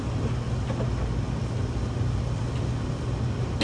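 Steady low hum of commercial kitchen equipment, with a faint tick about a second in and a sharp click near the end.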